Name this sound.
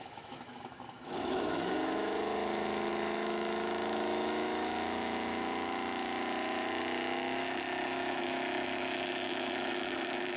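race car engine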